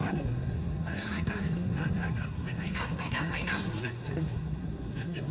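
Shouts and calls of football players on the pitch, over a steady low mechanical hum.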